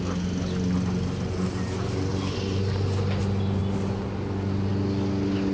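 Steady motor hum with a few faint bird chirps over it.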